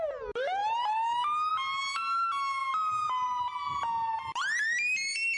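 Digitally altered recording of an outdoor warning siren. A wobbling wail cuts off under half a second in, then the tone glides up and holds steady. About three-quarters of the way through it jumps to a higher pitch, a sped-up version of the same siren.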